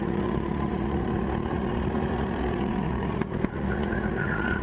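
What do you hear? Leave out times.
Single-cylinder four-stroke Briggs & Stratton LO206 kart engine running at racing speed, heard on board, its note drifting up and down through the corners.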